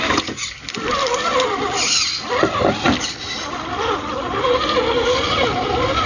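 Redcat Gen8 Scout II RC crawler's electric motor and geared drivetrain whining as it crawls over creek rocks, the pitch rising and falling with the throttle.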